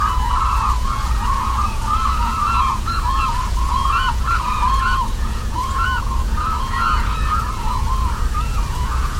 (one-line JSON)
{"title": "Black hooded cranes from 200m 흑두루미 - Black hooded cranes from 200m 훅두루미", "date": "2020-01-25 12:30:00", "description": "migratory birds gather and socialize in post harvest rice fields...distant sounds of surrounding human activity...", "latitude": "34.88", "longitude": "127.51", "altitude": "4", "timezone": "Asia/Seoul"}